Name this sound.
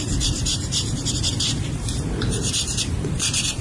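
marker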